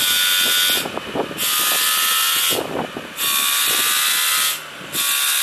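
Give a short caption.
Homemade model steam turbine spinning up on steam.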